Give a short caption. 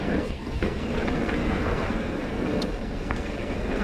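Mountain bike riding a dirt trail: a steady rush of wind over the microphone with tyre and rattle noise that swells and eases with speed, and a few short knocks from bumps along the way.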